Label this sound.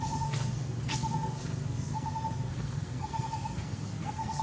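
bird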